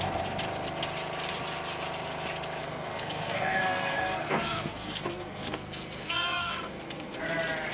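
Sheep bleating: a few calls, the loudest about six seconds in. The sound fades out near the end.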